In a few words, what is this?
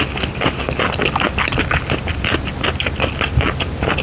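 chewing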